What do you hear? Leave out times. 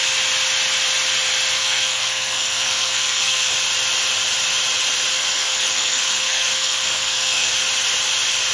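Electric drill with a keyed chuck spinning a brass part on a threaded rod.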